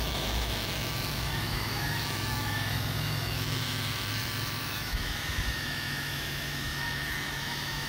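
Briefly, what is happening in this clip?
Electric grooming clippers running with a steady buzz as they trim a dog's coat, with a few small knocks along the way.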